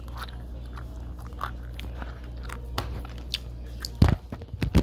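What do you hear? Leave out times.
Scattered small clicks and crackles of candy packets and plastic eggs being handled close to the phone.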